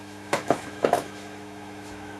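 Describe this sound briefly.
A few sharp clicks and knocks of cable plugs being pulled from and pushed into the front-panel sockets of an audio analyzer.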